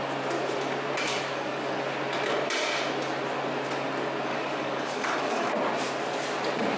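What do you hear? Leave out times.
Irregular clicks, knocks and clatter of parts being handled and fitted by hand in a car's open engine bay, over a steady low hum.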